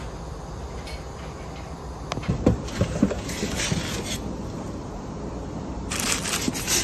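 Unboxing handling noise: plastic wrap rustling and a polystyrene foam packing insert rubbing against a cardboard box, with a few light knocks. There are two bursts of rustle, one about halfway through and one near the end.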